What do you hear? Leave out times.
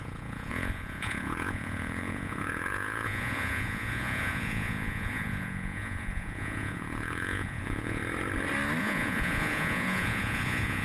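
Suzuki RM-Z250's four-stroke single-cylinder engine revving up and down through the gears, heard from on board, with louder surges of throttle several times and wind noise on the microphone.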